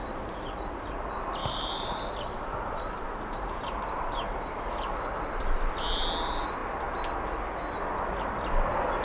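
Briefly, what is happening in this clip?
Bird calls.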